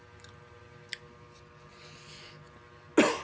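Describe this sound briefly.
A man coughing and clearing his throat in a string of short, sharp fits while eating a cupcake.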